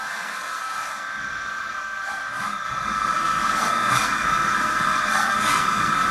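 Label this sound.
machining centre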